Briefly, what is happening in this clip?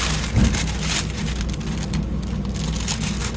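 A sheet of thin artist tissue paper rustling and crinkling as it is handled, laid over a gel printing plate and smoothed down by hand.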